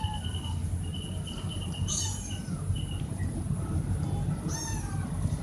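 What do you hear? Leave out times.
Cats meowing.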